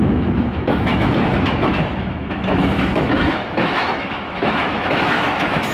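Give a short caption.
Passenger train arriving at a platform.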